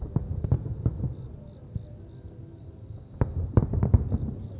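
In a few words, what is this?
fireworks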